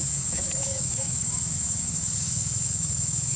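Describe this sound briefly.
Steady, high-pitched insect drone running without a break over a low steady rumble, with a couple of faint clicks.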